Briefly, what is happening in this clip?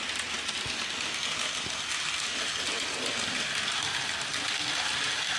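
Bachmann N-scale Durango and Silverton model train running along the track.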